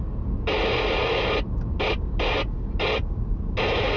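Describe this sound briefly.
Car cabin noise: a low road rumble that fades as the car slows almost to a stop on a rough lane.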